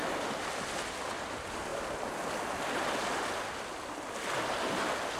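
Sea waves washing, with wind buffeting the microphone, swelling and easing.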